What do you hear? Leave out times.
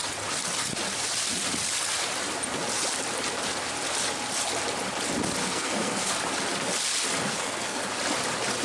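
Water lapping and splashing against the hull of a small electric boat, with wind buffeting the microphone.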